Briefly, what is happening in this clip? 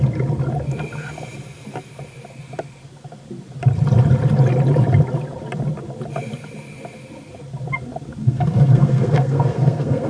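Scuba diver breathing through a regulator underwater.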